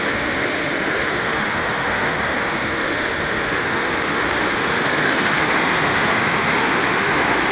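Fast-flowing mountain water rushing steadily, an even noise with no break, growing slightly louder about halfway through.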